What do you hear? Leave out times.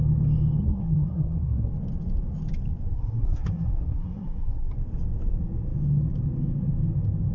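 Car driving, heard from inside the cabin: a steady low engine and road rumble.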